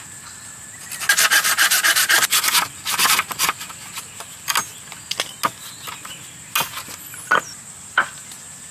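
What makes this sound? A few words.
scraping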